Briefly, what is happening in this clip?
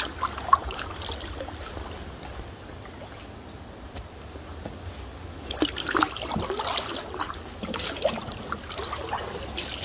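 Canoe paddle strokes in still swamp water: the swish and trickle of water off the blade in a few separate strokes.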